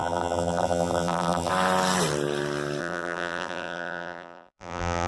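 An engine revving up, its pitch climbing steadily, then dropping abruptly at a gear change a little over one and a half seconds in. It holds and fades out near the end, where it gives way to a low, steady rumble.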